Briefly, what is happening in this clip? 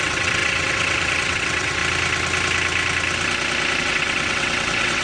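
Lenar FS 254 II compact tractor's diesel engine running steadily under the work of its front loader, its note stepping up and down a few times.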